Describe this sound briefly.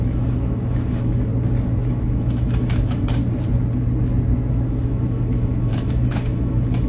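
Artificial silk flowers and their stems being handled.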